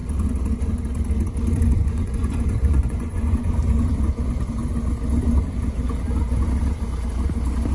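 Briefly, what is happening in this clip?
A steady low rumble from the 1969 Ford F-250 running, its rebuilt 360 V8 under way.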